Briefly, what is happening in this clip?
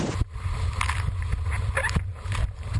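Hiss of wind across an open microphone.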